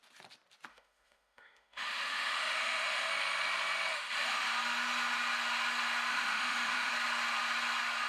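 Countertop blender switched on about one and a half seconds in, its motor whirring steadily as it blends dry sugar, milk powder and cocoa powder. About halfway through the sound briefly dips and picks up again at a slightly higher pitch as the speed control is turned. A few light handling clicks come before it starts.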